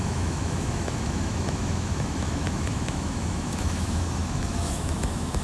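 Steady low background rumble with no change in level, and a few faint small clicks.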